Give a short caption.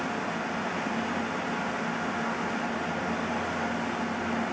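Epilog laser cutter running mid-cut: a steady mechanical whir with a low hum.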